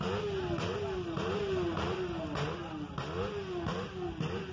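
A vehicle engine being revved in quick repeated throttle blips, about three every two seconds: each time the pitch jumps up with a sharp crack and then sinks back before the next blip.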